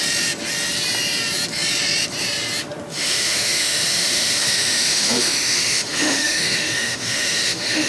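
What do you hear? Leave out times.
LEGO Mindstorms NXT robot's electric servo motors whirring steadily as it drives through the maze, cutting out briefly several times as it stops and turns.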